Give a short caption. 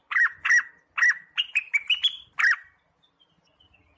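Orange-spotted bulbul (cucak wilis) singing.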